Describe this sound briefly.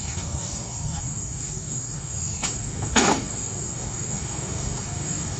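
A few sharp knocks and scrapes of macaques clambering and jumping on wooden roof beams.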